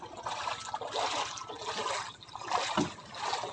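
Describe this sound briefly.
Water splashing and sloshing as a person wades in shallow river water with a bucket, in uneven bursts.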